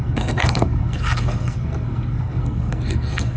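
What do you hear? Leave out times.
Clear plastic sleeves of a small photocard binder crinkling and rustling as photocards are slid into the pockets and pages are handled, in short scattered rustles and soft clicks.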